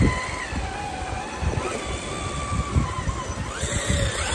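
Small electric motor and gears of an RC rock crawler whining as it crawls over a concrete block, the pitch shifting with the throttle. A brief hiss near the end.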